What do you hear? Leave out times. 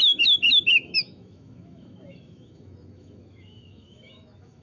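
Oriental magpie-robin (kacer) singing loud phrases of quick, clear, ringing notes.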